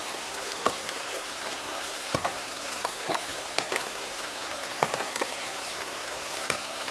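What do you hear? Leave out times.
Gentle rain falling steadily: an even hiss with frequent, irregular ticks of individual drops striking a surface.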